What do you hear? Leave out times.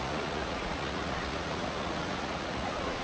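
Torrential rain pouring down: a loud, steady, dense hiss.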